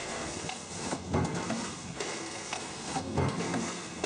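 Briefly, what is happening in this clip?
Power press running a progressive die that stamps pole clamps from metal strip.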